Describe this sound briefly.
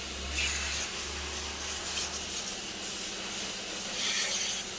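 Cloths rubbing and wiping over a car's dashboard and steering wheel, with a few louder swipes, over the steady whir of a car-wash vacuum machine.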